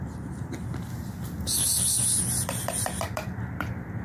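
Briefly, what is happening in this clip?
Dry cat food dropped by hand onto concrete, the pieces landing in quick runs of sharp clicks, in three bursts.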